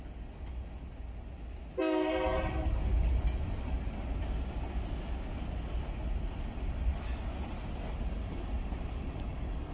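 Freight train of covered hopper cars rolling past with a steady low rumble; about one and a half seconds in, a single horn blast lasting about a second sounds over it, the loudest thing heard.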